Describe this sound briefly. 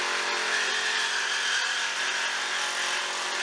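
Hercules 20V brushless cordless reciprocating saw cutting through a metal bar.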